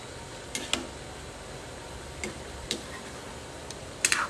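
A few light, irregular clicks and taps of utensils on a cooking pot or bowl, with the two loudest close together near the end.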